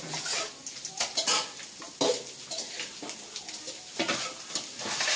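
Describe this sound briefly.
Aluminium bowls, a wire strainer and a metal ladle clanking and scraping against each other as they are handled.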